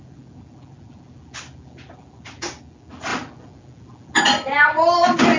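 A few light clicks and clinks of small hard objects handled out of sight, followed in the last second or so by a person's voice.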